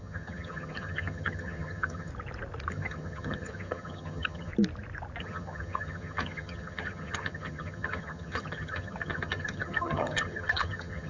water dripping, flowing sound in the coal relic.
Zoom H6 with Aquarian H2a hydrophone.
臺灣